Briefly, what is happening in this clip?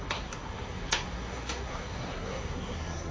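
Eating sounds: a handful of short clicks and crunches from chewing and handling grilled seafood, over a steady low rumble.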